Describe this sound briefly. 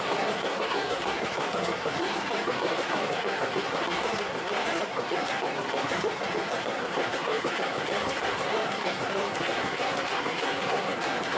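1929 Fairbanks Morse two-cylinder stationary engine of just over 5,000 cubic inches running steadily without load, its valve gear and running parts making a dense, even clatter of fast ticks.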